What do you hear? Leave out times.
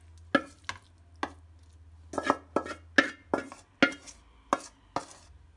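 A spatula scraping and knocking against a metal kadai as cooked onion and tomato are pushed out of it into a steel mixer-grinder jar.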